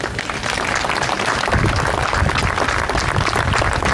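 Audience applauding, starting right away and keeping up steadily. A low rumble joins underneath about two seconds in.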